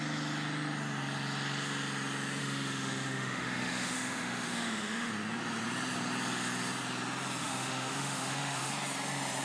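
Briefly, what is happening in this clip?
Case altered farm stock pulling tractor's engine running hard under full load while dragging the weight sled.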